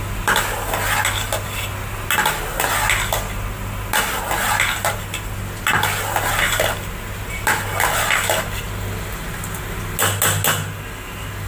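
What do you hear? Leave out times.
Metal spoon clinking and scraping against a steel pot while custard mix is stirred into heating milk.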